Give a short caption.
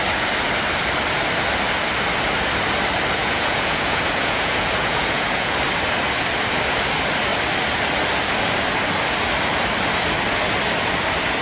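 Water pouring over a low concrete dam spillway.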